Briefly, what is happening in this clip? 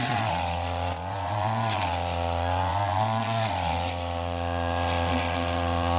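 Ryu backpack brush cutter's two-stroke engine running hard while it mows thick, tall grass.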